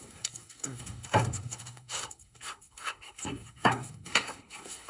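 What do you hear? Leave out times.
A stuck plastic drain valve on a gas water heater being forced by hand: several short strained creaks and rubbing sounds among sharp clicks, and the valve does not give.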